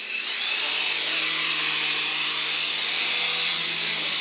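Small remote-control helicopter's electric motor and rotor blades whirring, rising quickly at the start and then running steadily.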